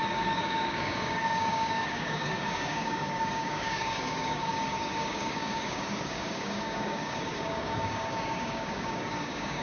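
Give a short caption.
The electric motor of a 50 L vacuum emulsifying mixer runs with a steady high whine over a constant machine hum.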